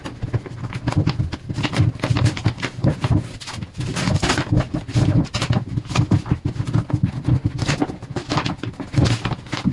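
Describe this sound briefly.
A cloth rubbing and pressing vinyl wrap film down onto a ridged surface to push out air bubbles, with the paper backing rustling.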